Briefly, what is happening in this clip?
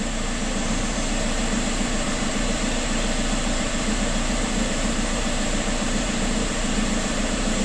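Factory exhaust of a 2016 Toyota Corolla LE with its 2ZR-FE 1.8-litre four-cylinder, heard at the tailpipe.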